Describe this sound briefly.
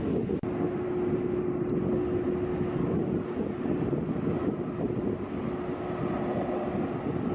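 Airbus A330 airliner's jet engines on landing approach and touchdown.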